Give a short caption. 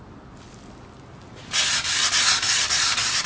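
Sandpaper on a block rubbed back and forth by hand over the rusty steel blade of an antique bread cutter, a rapid, steady scraping rhythm that takes the rust off.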